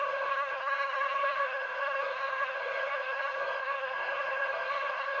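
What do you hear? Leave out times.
Underwater scooter (diver propulsion vehicle) motor, heard underwater: a few short rising whirs.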